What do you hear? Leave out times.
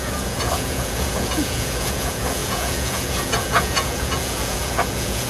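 Vegetables sizzling steadily as they sauté in a nonstick frying pan, with a spatula knocking and scraping against the pan several times as they are stirred.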